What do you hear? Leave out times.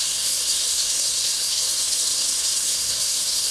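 Kitchen faucet running into a stainless steel sink as a diamond sharpening plate is rinsed under the water.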